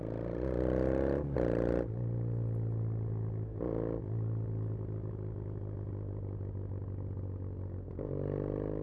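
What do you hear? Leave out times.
2013 Triumph Thruxton 900 EFI air-cooled parallel twin running through a TEC aftermarket exhaust while ridden on the road. It revs up through the gears and eases off several times.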